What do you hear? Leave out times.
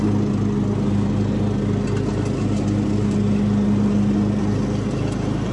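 Riding lawn mower engine running steadily just after a start on choke.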